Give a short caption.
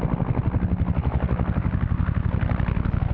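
Bell UH-1H Huey helicopters and an AH-1 Cobra passing overhead in formation: the loud, steady beat of their two-bladed main rotors with turboshaft engine noise.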